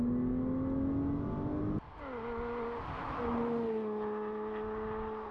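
2008 Porsche Cayman 987's 2.7-litre flat-six, fitted with a full Bery Inox stainless exhaust, accelerating in second gear with its note climbing steadily. About one and a half seconds in, the sound switches abruptly to the car heard from outside: the note drops, then holds steady and falls slightly as it drives on. The exhaust note is deep and raspy.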